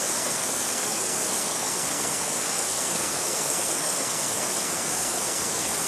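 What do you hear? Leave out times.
Steady rush of river water running over a shallow, rocky riffle, heard close by.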